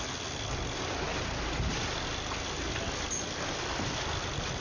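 Wind buffeting the microphone over the rush of water and breaking waves along a sailing catamaran's hull, a steady loud noise with a low rumble.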